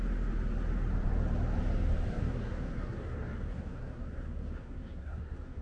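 Low rumble of a passing vehicle, swelling in the first couple of seconds and then slowly fading away. A few faint, short bird calls near the end.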